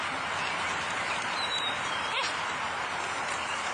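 A puppy gives one short yip about two and a half seconds in, over a faint steady outdoor hiss with a few faint bird chirps.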